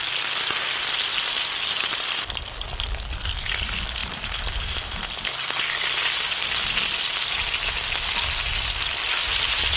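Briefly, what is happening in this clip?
Lamb ribs sizzling and frying in a hot pan, a dense steady crackle.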